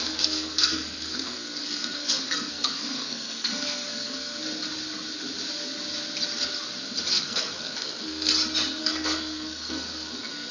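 Metal spatulas scraping and clicking on a teppanyaki griddle as fried rice is stirred and chopped, irregular sharp strikes over a steady hiss.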